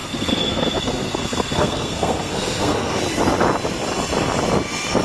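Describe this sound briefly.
Aircraft noise from a parked ATR 72-600 turboprop airliner with its propellers not turning: a steady rumble with a faint high whine.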